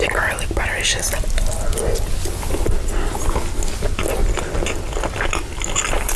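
Close-miked chewing and wet mouth sounds of someone eating soft ravioli, broken by many short, sharp clicks.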